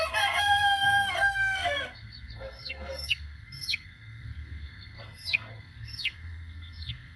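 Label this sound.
chickens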